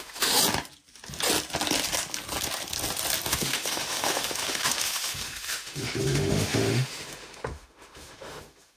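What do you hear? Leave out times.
Plastic wrapping being torn and crumpled off a product box.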